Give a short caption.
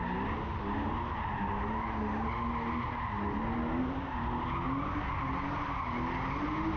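A car drifting: its engine revving up and down over and over while the tyres squeal and skid.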